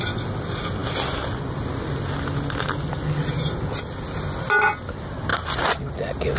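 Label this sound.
pinpointer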